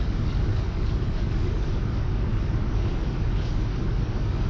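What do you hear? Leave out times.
Upholstery cleaning machine running steadily, a constant motor noise without let-up, while its hose wand is worked over a cloth truck seat.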